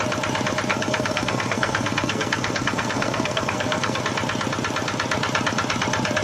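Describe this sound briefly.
Generator engine running steadily with a fast, even knocking beat.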